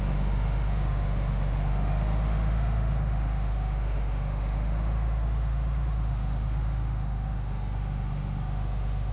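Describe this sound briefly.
Heavy construction machine's diesel engine running steadily, with only slight rises and falls in level.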